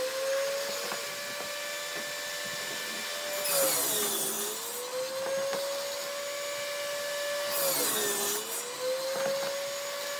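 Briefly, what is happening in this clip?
Table-mounted circular saw running steadily, its pitch sagging each time the blade cuts through the wooden strip.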